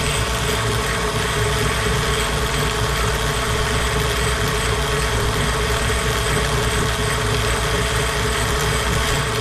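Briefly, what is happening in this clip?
Atlas 10-inch metal lathe running steadily, taking a cut on steel bar stock with a high-speed steel tool under power feed.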